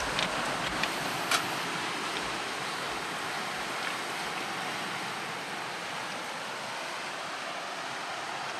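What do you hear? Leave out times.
Sea surf washing on a cobblestone beach, a steady rushing hiss.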